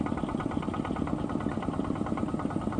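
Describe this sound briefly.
Two-wheel walking tractor's single-cylinder diesel engine running steadily with a rapid, even knock while it tows a load.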